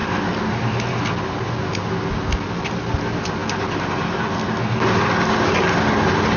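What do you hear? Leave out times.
Small, sharp clicks and taps of metal tweezers working on the internal connectors and shields of an opened iPhone 12, over a steady low hum.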